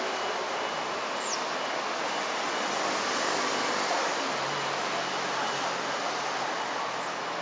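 Steady hiss of urban outdoor ambience, the even noise of distant city traffic, with a couple of short high chirps about one and a half seconds in and a faint low hum joining about halfway through.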